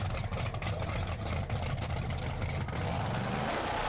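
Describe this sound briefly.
Race engine of a Chevrolet S-10 pickup drag truck idling with a loud, pulsing low rumble as the truck rolls slowly forward.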